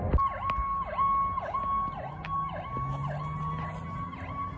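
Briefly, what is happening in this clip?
Fire truck siren.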